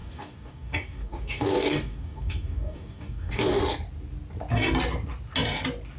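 Metal spoon clinking against a saucepan of soup, with about four short slurps of broth from the spoon.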